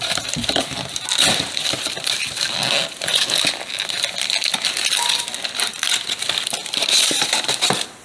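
Plastic wrapping crinkling and cardboard packaging rustling as the contents of a Pokémon Mystery Power Box are pulled out by hand, in irregular bursts with louder crackles about one and a half seconds in and again near the end.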